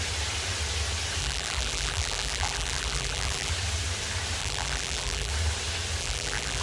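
Whole fish frying in a pan of hot oil on a gas stove: the oil sizzles steadily, with a low steady hum underneath.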